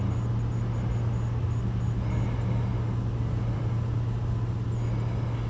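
Steady low hum over a faint even hiss, unchanging throughout.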